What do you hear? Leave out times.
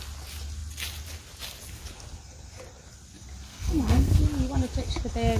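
Low rumble of wind on the microphone with scattered small clicks and rustles in the woodland.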